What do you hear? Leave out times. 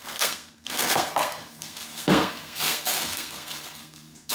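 Tissue paper and a cardboard gift box being handled: several short bursts of rustling and crinkling.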